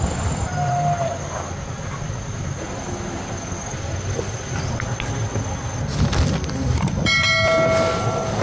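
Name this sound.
insects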